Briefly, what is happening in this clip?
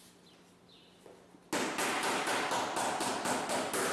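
Cobbler's hammer beating a sole down onto a boot held on a last on a shoe jack.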